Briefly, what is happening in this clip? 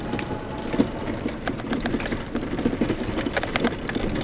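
Challenger X scooter rattling and knocking as it rides over the joints and bumps of a concrete trail.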